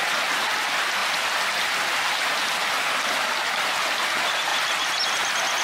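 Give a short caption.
Steady forest rain: an even hiss of falling rain, with now and then a single louder drop ticking.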